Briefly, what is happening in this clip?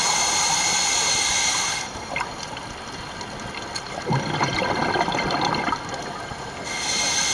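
Scuba diver breathing through a regulator, heard from underwater.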